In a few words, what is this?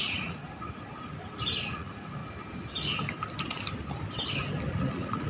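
bird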